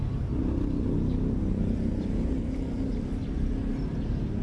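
Road traffic: a motor vehicle's engine running steadily, a loud low hum whose pitch drifts slightly.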